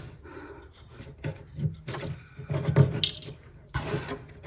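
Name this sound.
stick scraping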